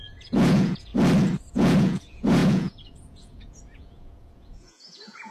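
Four loud bursts of noise in quick succession, each about a third of a second long, then faint high bird chirps.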